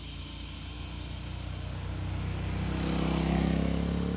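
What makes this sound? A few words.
motorcycle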